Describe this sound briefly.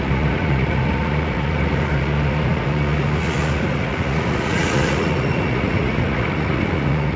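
Engine and road noise of a moving vehicle heard from inside its cabin: a continuous rumble and hiss with a low engine hum that shifts in pitch a few times.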